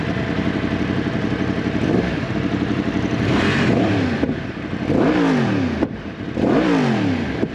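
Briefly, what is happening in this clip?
Yamaha MT-10 crossplane inline-four engine and exhaust under way, with wind noise.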